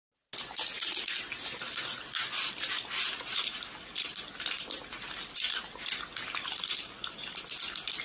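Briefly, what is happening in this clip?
Computer keyboard being typed on fast.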